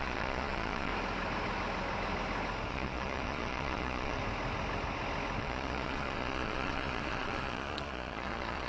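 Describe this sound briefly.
Heavy truck engine running steadily at a constant speed.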